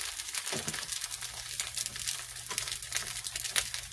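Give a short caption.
French toast frying in butter in a stainless steel pan: a soft, irregular sizzle of fine crackles.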